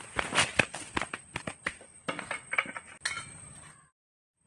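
Irregular crackling snaps and rustles of dry leaves, twigs and brush being trodden and pushed through underfoot in jungle undergrowth. The sound drops out completely for about half a second near the end.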